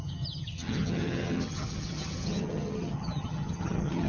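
Birds chirping briefly at the start, then dirt-bike engines revving twice, the pitch rising and falling each time.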